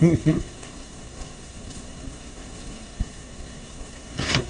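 Hand brushing crumbs across a tiled countertop, a short scraping rasp a little before the end. Under it, a faint steady hiss of tortilla chips frying in a skillet of oil, with a few light clicks.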